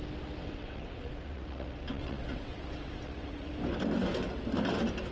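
JCB tracked excavator's diesel engine running steadily while it moves displaced rocks back against the sea wall. Two scraping clatters of stone come about four and five seconds in.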